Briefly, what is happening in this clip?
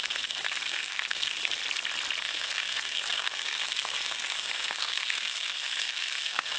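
Hot oil sizzling steadily in a black wok as red chillies, lemongrass, ginger and lime leaves fry, with occasional light clicks and scrapes of a wooden spatula stirring them.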